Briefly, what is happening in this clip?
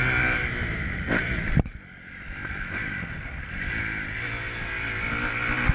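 Single-cylinder four-stroke engine of a 2009 Kawasaki KX250F motocross bike, heard from on board as it revs up and falls back again and again through the gears under hard riding.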